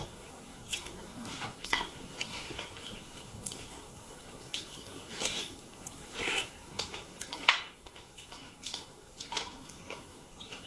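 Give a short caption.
Close-up eating sounds of nurungji, a soupy scorched-rice porridge, with side dishes: wet chewing and slurping, with frequent small clicks of chopsticks and spoons against bowls.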